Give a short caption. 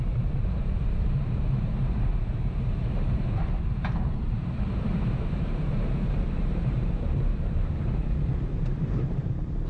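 Toyota Tacoma pickup driving along a rocky dirt track: a steady low rumble of engine and tyres on gravel, with a few clicks.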